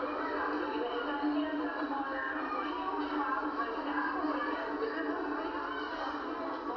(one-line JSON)
{"title": "Sendung Radio FSK/Aporee in der Großen Bergstraße. Teil 3 - 1.11.2009", "date": "2009-11-01 21:00:00", "latitude": "53.55", "longitude": "9.94", "altitude": "34", "timezone": "Europe/Berlin"}